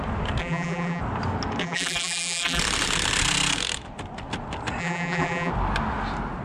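Impact wrench running a car's wheel lug nut in one burst of just under two seconds, about two seconds in, followed by a few light clicks.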